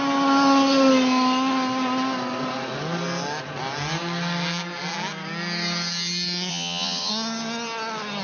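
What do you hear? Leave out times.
Small engines of radio-controlled cars racing, buzzing, with the pitch rising and falling as the throttle changes; at times more than one engine is heard at once.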